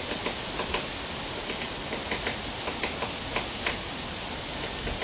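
Downy woodpecker pecking into a wooden house board, irregular sharp taps a few a second, some in quick pairs, over a steady hiss. One duller thump a little past four and a half seconds in.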